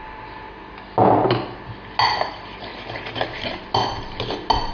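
Metal cutlery clinking against a glass jar and a clay bowl: one sharp, ringing clink about a second in, then a fork tapping and scraping around the bowl as it stirs pesto into mashed avocado, with a few more sharp clinks.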